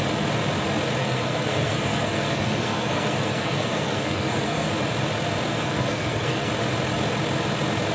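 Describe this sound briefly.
Steady low rumble and hiss of a glass-lidded pot of curry meat and vegetables cooking at a simmer.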